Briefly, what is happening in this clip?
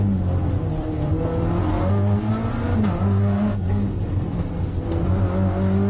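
Rally car engine heard from inside the cockpit, driven hard on a stage: the revs climb and drop again and again through gear changes and braking, with a few deeper dips where the car slows for corners.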